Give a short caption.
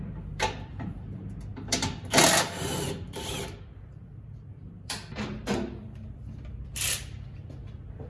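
Cordless power tool running in short bursts on bolts under a vehicle.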